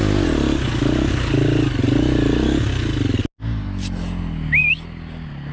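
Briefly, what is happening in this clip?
Enduro dirt bike engine revving up and down as it is ridden, its pitch rising and falling again and again.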